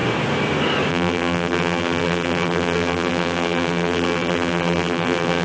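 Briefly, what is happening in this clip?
Steady background room noise: an even hiss with a faint, thin high tone running through it, like a fan or air conditioner.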